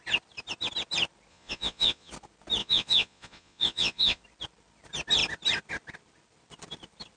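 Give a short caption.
Young chickens peeping: faint, short, high chirps that fall in pitch, coming in quick clusters.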